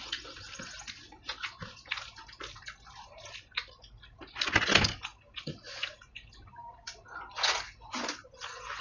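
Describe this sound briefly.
Eating sounds: wet squishing and smacking as rice and kadhi are mixed and eaten by hand, broken by sharp clicks and crackles.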